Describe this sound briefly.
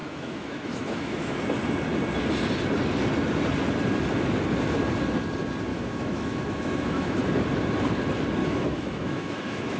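Freight train of covered hopper cars rolling past close by.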